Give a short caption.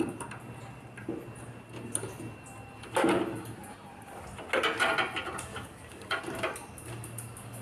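Hands handling a SATA cable and a hard disk drive in a steel computer case.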